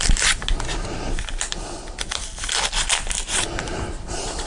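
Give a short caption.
Plastic packaging crinkling and rustling as small accessories are unwrapped and handled, with irregular clicks and taps as cables and parts are laid down on the desk.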